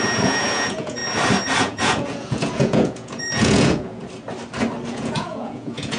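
Cordless drill driving screws into a plastic ceiling electrical box to mount it: the motor whines steadily for about a second and a half, then runs again in short bursts about one and a half and three and a half seconds in.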